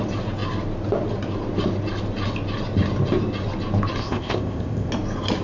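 Metal spoon stirring thin flour-and-water batter in a bowl: irregular light clinks and taps of the spoon against the bowl, with a faint steady hum underneath.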